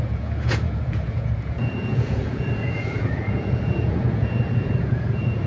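Kenworth T660 semi-truck's diesel engine running at idle, a steady low rumble. A faint high beep repeats about once a second over it.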